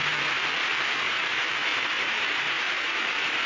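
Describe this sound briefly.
Concert audience applauding steadily, a dense even clapping.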